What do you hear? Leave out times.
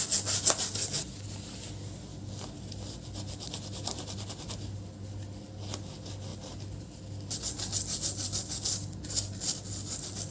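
A small brush scrubbing a laptop motherboard with thinner.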